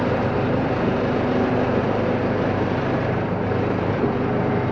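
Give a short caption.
Diesel engine of a Manitou telehandler running under hydraulic load as it lifts and places a concrete panel, its engine note stepping up and down several times. A few light knocks are heard over it.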